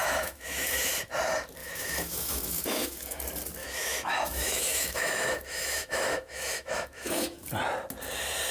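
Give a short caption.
A man gasping and breathing hard through the mouth, sharp breaths drawn in again and again with sniffs and wheezy exhales, some short and some long: his reaction to the burn of eating very hot green chillies.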